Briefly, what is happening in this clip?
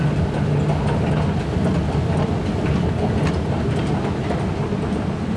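Steady low rumble of an underground metro station, with several short high beeps at irregular intervals.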